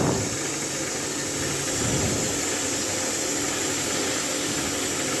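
Two-stage reciprocating air compressor running steadily while compressed air hisses out of its opened outlet valve, with a louder rush as the valve opens at the start. The tank pressure is being bled down toward 2 kg/cm².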